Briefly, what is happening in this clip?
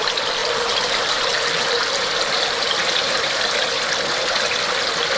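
Steady running water, a continuous trickling splash of water pouring into a circular trout-rearing tank from its inlet spray bars.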